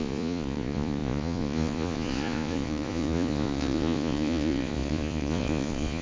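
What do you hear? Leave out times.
Electric passenger train running past along a station platform: a steady rumble of wheels on rail with motor tones.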